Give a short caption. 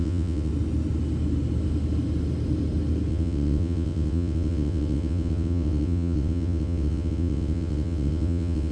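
Jet airliner cabin noise in the climb after takeoff: the wing-mounted turbofan engine and rushing air make a steady, loud, low rumble, heard inside the cabin.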